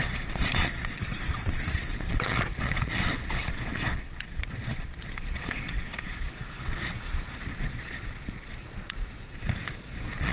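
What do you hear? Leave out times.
Small sailboat heeling under sail: water rushing and slapping along the hull, with wind buffeting the microphone. The water swells louder a few times.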